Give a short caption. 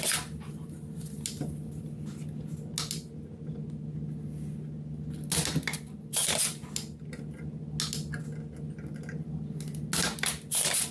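Spring-loaded desoldering pump snapping again and again as its plunger is released to suck solder off the IGBT pins, the snaps often in pairs. A steady low hum runs underneath.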